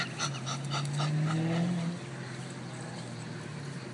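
French bulldog puppy breathing hard in quick short pants, about four a second, which stop about two seconds in; a steady low hum runs underneath.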